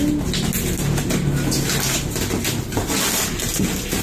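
Cardboard carton being handled and pulled open, the stiff cardboard rustling and scraping, with louder scrapes about three seconds in and again at the end.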